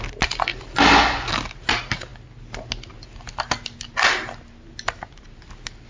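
Light plastic clicks and knocks as batteries are pried out of an AT&T U-verse remote's battery compartment and handled. The loudest knock comes about a second in, with another past the middle.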